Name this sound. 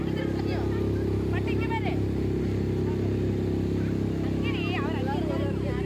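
motorboat engine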